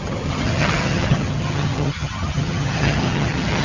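Wind buffeting the phone's microphone in a steady low rumble, over small waves washing onto a sandy shore in soft surges.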